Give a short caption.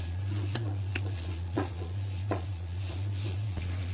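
A steady low hum with light hiss, and a few short clicks and taps of a spoon and sauce bottles being handled over a wok.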